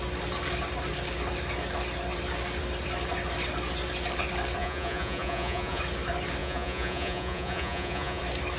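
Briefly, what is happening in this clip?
Tap water running steadily into a stainless steel sink, with a faint steady hum underneath.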